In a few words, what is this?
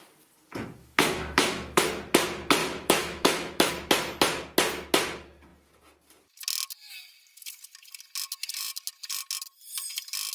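hammer and chisel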